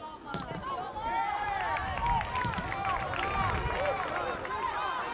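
Several voices shouting and calling over each other at a football match, with one sharp thud of a ball being kicked about half a second in; the shouting swells shortly after and carries on until near the end.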